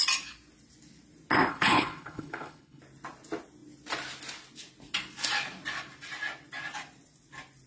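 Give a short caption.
Kitchen utensils clinking against a bowl and a skillet while scrambling eggs.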